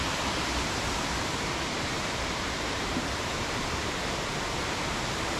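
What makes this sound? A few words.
waterfall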